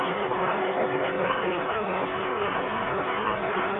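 Steady hiss and buzz with a faint low hum from a falcon-nest webcam's microphone, with faint high wavering chirps through the first half.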